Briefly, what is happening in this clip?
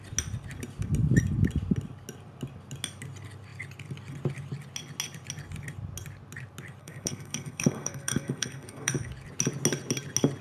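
A metal fork whipping dalgona coffee mixture by hand in a ceramic bowl: rapid, repeated clinks of the fork against the bowl over a wet stirring sound.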